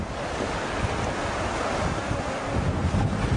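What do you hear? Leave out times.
Surf washing onto the shore, with wind buffeting the microphone.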